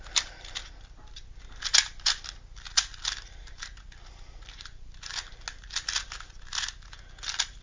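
ShengShou Mr. M 2x2 speedcube being turned quickly in a timed solve: an irregular run of short clicking turns, ending near the end with a louder slap of both hands onto the stackmat timer to stop it.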